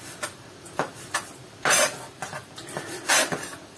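Chef's knife chopping through raw trout fillet onto a plastic cutting board: a run of irregular sharp taps, about nine in all, the loudest about two seconds in.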